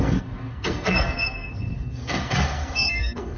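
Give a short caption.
Door and cabinet handling.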